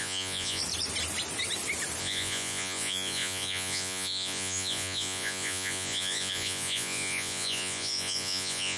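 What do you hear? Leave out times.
Oriental magpie-robin singing, a continuous run of varied short whistles and chirps, over a steady hiss of rain.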